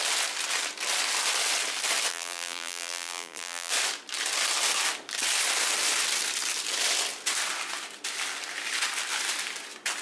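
Clear plastic bag crinkling as it is pulled open, then small plastic zip-lock bags of diamond-painting drills rustling and dropping onto a desk as they are spread out. The rustling comes in repeated short bursts with brief gaps and grows softer toward the end.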